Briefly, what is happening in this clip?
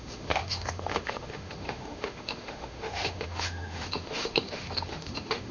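Close-up crunching and chewing of crispy battered fried mushrooms with chili sambal.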